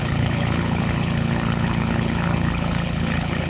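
SE5A biplane's piston engine running steadily with its propeller turning, at an even, unchanging speed.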